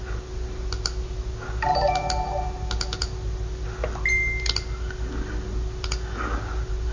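Scattered computer mouse clicks and key taps, with a short pitched tone, like a chime, about one and a half seconds in and another brief tone a little past the middle.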